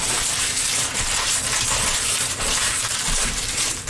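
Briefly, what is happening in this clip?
Panini Legacy Football trading-card pack wrapper being torn open and crinkled by hand.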